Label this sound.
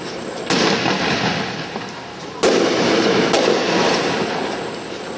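fireworks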